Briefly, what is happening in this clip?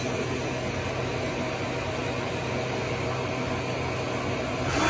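2019 Okuma Genos L3000-E CNC lathe running a chamfering cut, with coolant spraying against the inside of the door window: a steady machine hum under the hiss and splash of coolant.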